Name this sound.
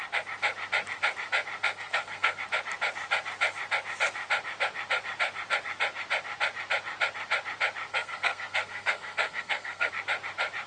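dog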